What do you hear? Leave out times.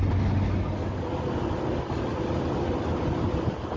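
Steady low drone of ship's engine machinery: a deep hum with a few fainter higher tones.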